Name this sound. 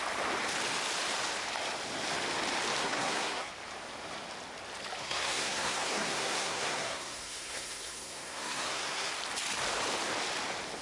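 sea waves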